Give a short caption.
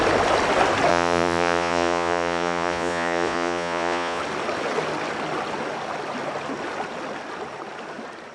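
Steady rush of flowing river water.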